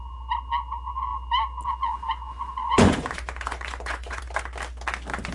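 A steady humming tone with a string of light pulses runs until about two and a half seconds in, when a loud thump cuts it off. After that, papers are shuffled and rustled on a table.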